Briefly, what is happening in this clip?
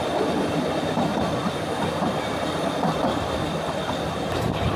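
Narrow-gauge railway carriage running along the line, its wheels clattering steadily over the rail joints.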